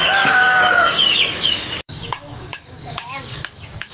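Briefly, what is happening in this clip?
A rooster crows over a rapid run of high chirps.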